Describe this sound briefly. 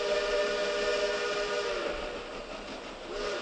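Chime whistle of a distant 2-8-0 steam locomotive echoing across a valley.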